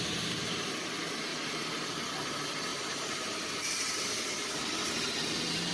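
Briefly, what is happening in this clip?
Heavy 4×4 borewell rig truck's diesel engine running as it drives off-road over rough dry ground.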